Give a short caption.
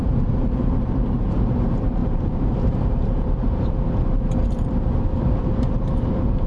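Steady road and engine noise of a car driving at cruising speed, heard from inside the cabin: a constant low rumble of tyres and engine.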